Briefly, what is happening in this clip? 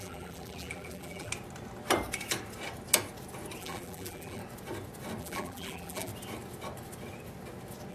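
Scattered light metallic clicks and taps of brake pads and caliper hardware being handled and seated on a rear disc brake caliper bracket.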